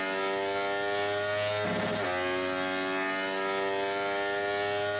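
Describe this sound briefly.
Yamaha R3's parallel-twin engine run at full throttle on a motorcycle dyno.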